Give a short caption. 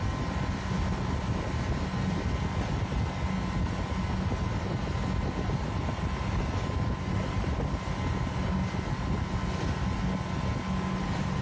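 Outboard motor running steadily at speed, a constant engine hum with a higher whine, over the rush of the boat's churning wake and wind on the microphone.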